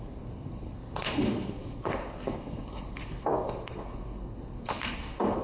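Sharp clacks of snooker balls striking one another, seven in all and unevenly spaced, each with a short ring; the loudest comes near the end.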